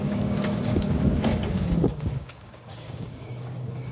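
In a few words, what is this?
garbage truck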